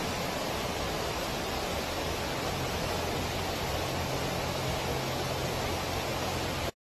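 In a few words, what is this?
noise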